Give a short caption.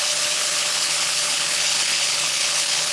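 Angle grinder fitted with a wire wheel starting up and scrubbing slag off a fresh stick-weld bead.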